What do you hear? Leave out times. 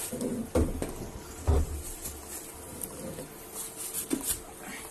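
Knocks and scraping of a heavy battery module being handled and slid into a metal battery-rack shelf.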